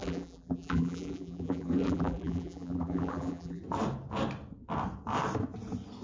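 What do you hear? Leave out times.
Indistinct, unintelligible speech runs throughout, with scattered light knocks and handling noise.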